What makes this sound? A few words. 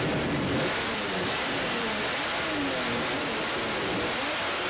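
car engine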